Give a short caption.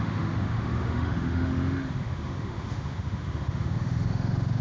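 Street traffic.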